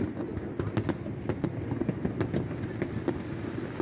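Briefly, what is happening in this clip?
Large aerial fireworks display: a continuous booming rumble from shells going off, with many sharp crackles and bangs coming fast throughout.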